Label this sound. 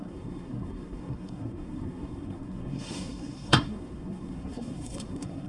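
object handling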